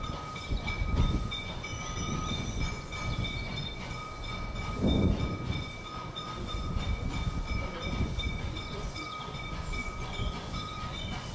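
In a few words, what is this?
steam locomotive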